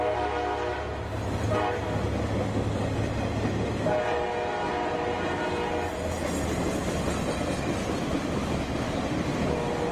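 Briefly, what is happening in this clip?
Freight cars rolling past at speed, a steady rumble with clickety-clack of the wheels over the rail joints.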